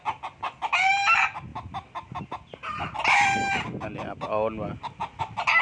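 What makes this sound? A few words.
rooster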